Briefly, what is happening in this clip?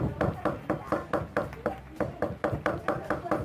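A large kitchen knife rapidly chopping fried beef tripe on a thick wooden chopping block.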